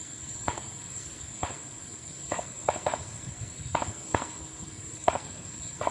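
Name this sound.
fishing lure retrieve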